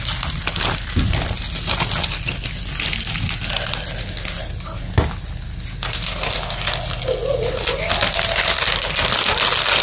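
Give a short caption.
Plastic crinkling and rustling with many small clicks as a plastic feeder cup of crickets is handled over a plastic terrarium tub.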